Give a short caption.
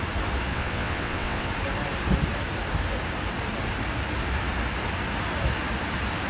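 Heavy rain pouring down in a steady, unbroken hiss onto a wet road.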